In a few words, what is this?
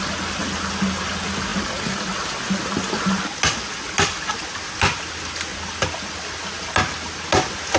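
knocks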